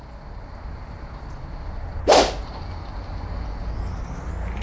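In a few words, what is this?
whoosh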